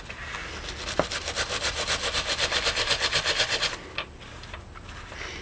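Hand wire brush scrubbing rust off a small steel hammer wedge in rapid back-and-forth strokes. The scrubbing pauses about three and a half seconds in and starts again near the end.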